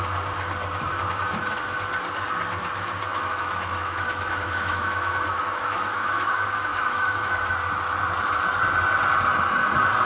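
Model train of an SBB Re 420 locomotive and freight wagons running on the layout's track: a steady motor whir and wheel rumble that grows louder toward the end as the train approaches.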